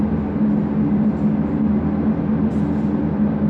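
Steady mechanical hum over a low rumble, holding two constant tones at an even level throughout.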